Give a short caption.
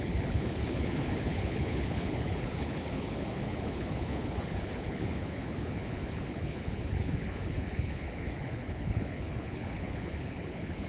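Ocean surf rolling onto a sandy beach.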